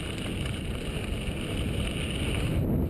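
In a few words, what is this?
mountain bike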